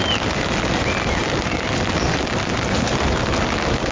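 Steady rain pattering on a camping tarp overhead, a dense scatter of small drop ticks over a constant hiss.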